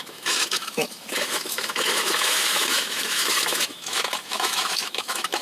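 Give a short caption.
Someone eating french fries: chewing, with crinkling and rustling of a cardboard fry carton, in irregular bursts with scattered sharp clicks.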